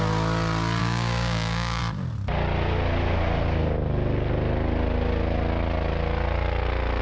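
Off-road vehicle engine running loud, its pitch dipping and then rising. About two seconds in the sound changes abruptly to another loud engine running at a steadier, lower speed.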